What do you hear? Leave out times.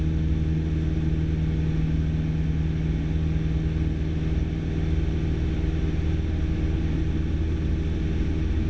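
Single-engine light airplane's piston engine and propeller droning steadily in flight, heard from inside the cockpit.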